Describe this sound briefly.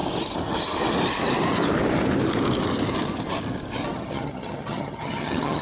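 Traxxas X-Maxx 8S RC monster truck's brushless electric motor whining up and down in pitch as it accelerates, with its tyres spraying and crunching gravel.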